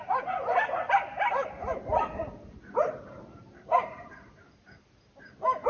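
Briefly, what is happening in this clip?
Dog barking over and over in long runs of quick barks.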